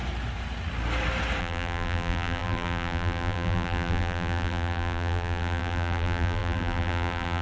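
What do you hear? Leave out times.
Heavy diesel machinery working: dump truck and bulldozer engines running, with thin steady whines over the low engine noise.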